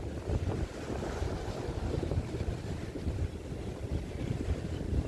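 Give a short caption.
Wind rumbling and buffeting on the microphone aboard a small fishing boat at sea, with waves washing against the hull.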